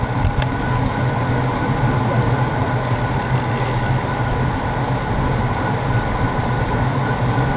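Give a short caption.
Riding noise from a road racing bicycle in a bunch of riders at speed: wind rushing over the action camera's microphone and tyres on tarmac, a steady low rumble with a faint constant whine over it.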